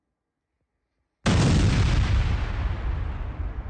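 Dead silence for about a second and a half, then a sudden, very loud explosion boom whose deep rumble slowly dies away.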